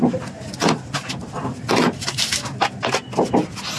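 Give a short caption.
Tiling work on a concrete floor: scattered light taps, knocks and scrapes of tools and materials.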